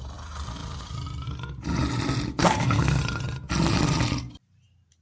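Lion roaring: several loud, rough roars in a row that cut off abruptly about four and a half seconds in.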